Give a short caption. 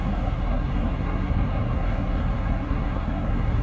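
A 2007 Peterbilt 335 rollback truck's Cummins ISC 300 six-cylinder diesel runs steadily.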